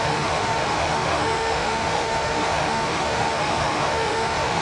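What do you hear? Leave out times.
Atlanta Attachment 1347MA automatic tape-edge sewing workstation running with a steady motor whine and whirr.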